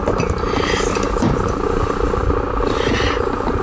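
A steady low hum with a fast flutter in it, like a small motor or fan running, and a couple of light knocks, about a quarter second and one and a half seconds in.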